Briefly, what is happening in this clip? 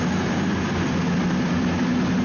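Virgin Trains Class 221 Super Voyager diesel-electric unit pulling into the platform, its underfloor diesel engines humming steadily.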